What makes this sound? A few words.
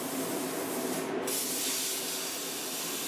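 plasma cutter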